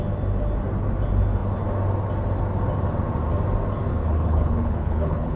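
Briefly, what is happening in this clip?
A car driving: steady engine and road noise with a strong low rumble.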